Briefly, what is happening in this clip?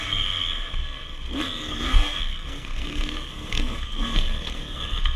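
Dirt bike engine being ridden, its pitch rising and falling with the throttle.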